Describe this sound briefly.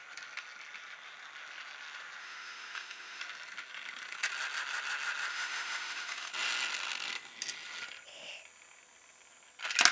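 Battery-powered Chuggington toy train running along plastic track.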